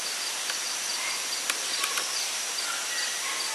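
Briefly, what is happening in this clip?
Steady high-pitched trilling of insects over a faint, even background hiss of forest-stream surroundings.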